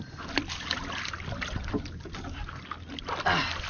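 Seawater splashing and dripping as a freshly caught silver scabbard fish is dipped into the sea over the side of the boat and pulled up again, with light clicks and knocks.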